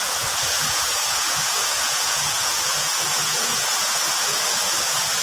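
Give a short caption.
Waterfall: water rushing in a steady roar.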